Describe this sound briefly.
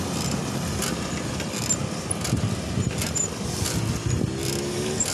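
Road traffic passing close by: motorcycles and cars going by one after another, their engine notes rising and falling as each passes.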